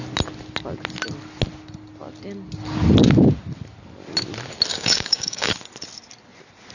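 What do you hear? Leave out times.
A bunch of keys jangling and clicking.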